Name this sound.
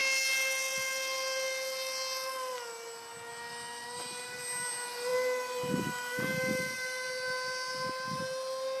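RC plane motor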